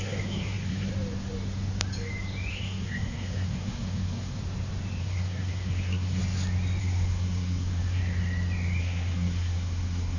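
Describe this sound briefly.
A steady low hum runs throughout, with short chirping calls, like small birds, coming now and then.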